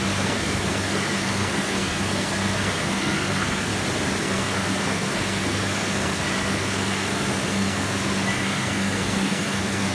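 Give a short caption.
Bottling line machinery running: an even, steady machine noise with a constant low hum, from a bottle overturn sterilizer and its bottle conveyors.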